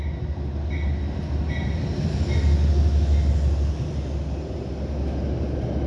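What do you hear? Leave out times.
Metro-North commuter train led by a P32AC-DM locomotive running into the station past the platform.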